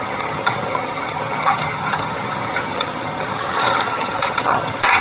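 Light clicks and taps of a cable and its small lamp fittings being handled on a tabletop, scattered about once a second, with a sharper click near the end, over a faint steady hum.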